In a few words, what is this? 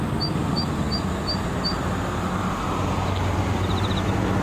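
car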